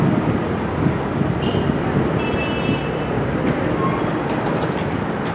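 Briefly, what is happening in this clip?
Indian Railways WDP4 diesel locomotive approaching, its EMD two-stroke V16 engine running with a steady low rumble.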